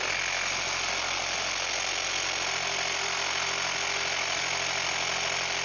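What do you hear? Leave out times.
DeWalt cordless reciprocating saw fitted with a Milwaukee Torch blade, cutting into the plastic case of a DeWalt 20V battery.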